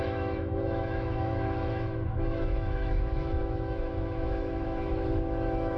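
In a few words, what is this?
train horn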